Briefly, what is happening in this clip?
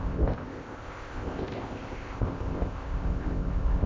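Wind buffeting the microphone on the open deck of a moving ferry, over the rush of water along the hull.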